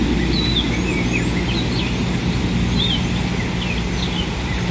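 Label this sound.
birds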